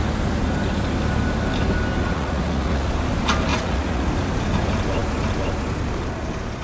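Road traffic: a car driving past with a steady low rumble of engine and tyres. A couple of short, high-pitched squeaks come about halfway and again near the end.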